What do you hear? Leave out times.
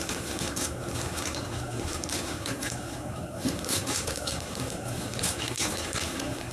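Scissors cutting through a plastic courier mailer bag, with scattered small snips and rustles.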